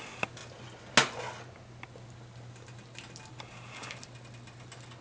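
Metal ladle clinking against a pot and bowl while stew is ladled out: one sharp clink about a second in, then a few faint small clinks over a steady low hum.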